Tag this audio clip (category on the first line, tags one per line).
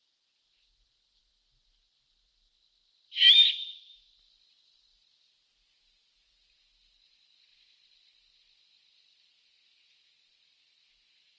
Soundscapes > Nature
bird
owl
field-recording
nature
screech
birds